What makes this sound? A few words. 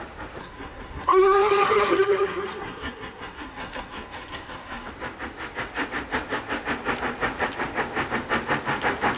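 steam locomotive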